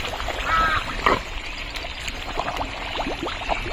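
Wet mud squelching and slapping, with small splashes in shallow muddy water, a string of short irregular slaps. Two short pitched calls come in the first second.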